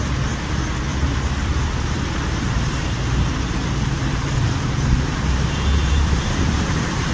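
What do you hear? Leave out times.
A vehicle's engine running with a low hum, under the steady rush of muddy floodwater churning alongside it.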